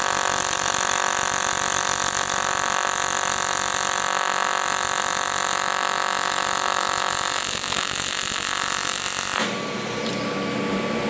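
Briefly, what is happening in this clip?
AC TIG welding arc on aluminum, a steady electric buzz.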